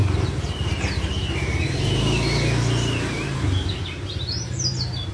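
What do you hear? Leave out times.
Caged white-eye singing.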